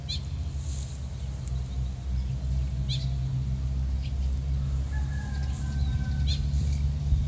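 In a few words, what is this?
wind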